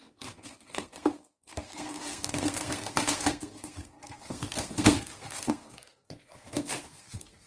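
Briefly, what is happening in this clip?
Scissors snipping packing tape and the flaps of a cardboard box being opened.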